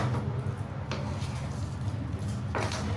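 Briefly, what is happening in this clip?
Wooden spatula stirring thick wheat-flour halwa in a nonstick pan: a few short scrapes and soft knocks against the pan.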